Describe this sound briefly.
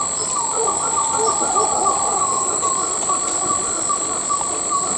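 Dusky titi monkeys calling.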